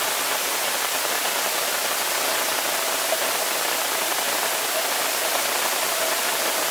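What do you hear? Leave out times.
Underwater swimming-pool ambience picked up by a submerged camera: a steady, even hiss of water noise.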